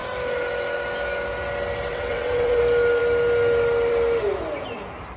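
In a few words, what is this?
crane motor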